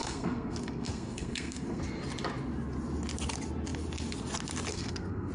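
Trading cards and their plastic cello-pack wrapping being handled: a run of sharp, irregular clicks and crinkles.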